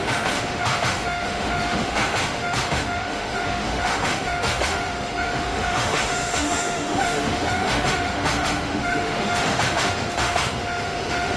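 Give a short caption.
A DD51 diesel-hydraulic locomotive hauling a long container freight train passes close by.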